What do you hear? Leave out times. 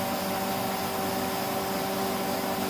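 Compressed-air spray equipment running steadily while hydrochrome (mirror chrome) solution is sprayed: a constant airy hiss over a steady machine hum.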